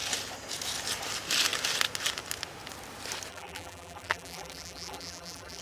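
Charcoal fire under a skewered chicken leg crackling and hissing in short bursts. About four and a half seconds in comes a quick run of high, evenly spaced chirps, lasting about a second and a half.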